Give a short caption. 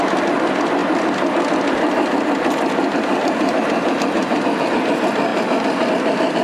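G-scale model freight train led by two Conrail diesel locomotives rolling past on the track.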